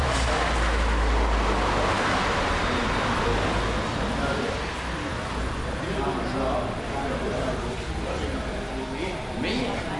some people chatting, cars passing by